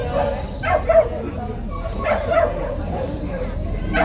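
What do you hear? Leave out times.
Dogs barking and yipping in short repeated calls, with brief pauses between them.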